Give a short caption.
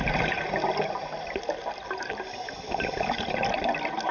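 Scuba diver breathing through a regulator underwater: the demand valve hisses on each inhalation, alternating with gurgling bursts of exhaled bubbles, about five breaths in a slow, even rhythm.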